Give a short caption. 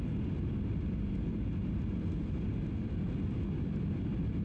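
Steady cabin noise of a jet airliner on its landing approach: the engines and the air rushing past the fuselage, heard from inside the cabin as an even, low noise.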